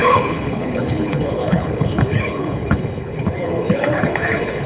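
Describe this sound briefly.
Sounds of a youth basketball game on a court.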